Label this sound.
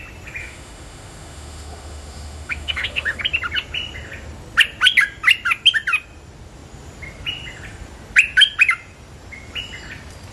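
bulbul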